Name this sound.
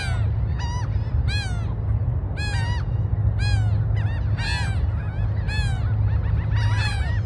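gull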